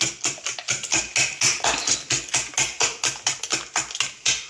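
Wire whisk beating eggs and sugar in a glass dish, the whisk clicking quickly against the glass, about four or five strokes a second. The beating stops shortly before the end.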